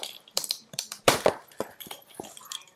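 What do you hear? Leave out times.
A cardboard shipping box being opened and handled: irregular rustling, scraping and crinkling of cardboard and packing, with scattered knocks.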